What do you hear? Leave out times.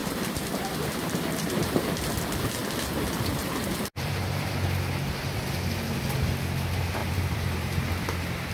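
Heavy rain pouring and splashing steadily on a flooded street.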